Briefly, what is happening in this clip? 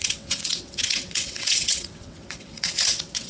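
Small plastic packets of crystal beads crinkling and rustling as they are handled, with scissors snipping a packet open, in irregular short bursts.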